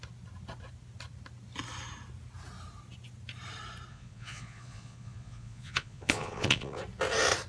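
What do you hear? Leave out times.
Craft knife cutting thin leather against a cutting mat: faint scattered clicks.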